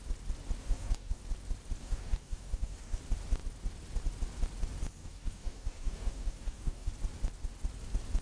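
A brush dabbed and pushed against a stretched canvas in quick strokes, giving rapid low thumps, about four a second.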